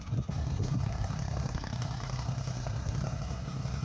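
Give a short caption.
Mahindra 275 DI tractor's three-cylinder diesel engine running steadily while the tractor pulls a cultivator through dry soil, heard from a distance.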